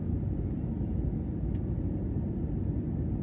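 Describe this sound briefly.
Steady low roar of an airliner's turbofan engines and rushing air, heard inside the passenger cabin, with a few faint ticks.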